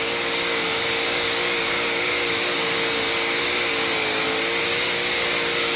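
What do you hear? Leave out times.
Pulling tractor's V8 engine heard up close from the on-board camera.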